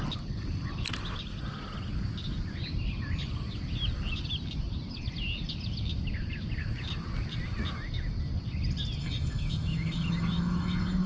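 Birds chirping and frogs calling, many short chirps all through. One sharp click about a second in, and a low steady hum from about nine seconds in.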